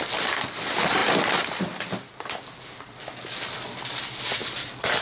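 Clear plastic bags holding frozen king crab legs and langostines rustling and crinkling as they are lifted and handled, in uneven bursts with a quieter spell in the middle.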